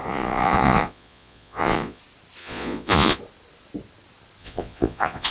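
A person's breath sounds on waking: a long breathy exhale, a shorter breath, then one sharp, loud burst of breath about three seconds in. A few faint quick clicks follow near the end.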